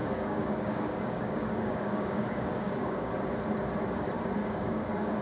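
A steady drone: an even rushing noise over a low hum, unchanging and as loud as the speech around it.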